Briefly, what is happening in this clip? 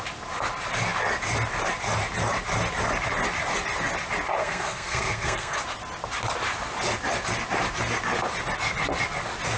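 Hands rubbing and smoothing leather saddle-flap pieces flat against a wooden workbench as the lining is pressed on.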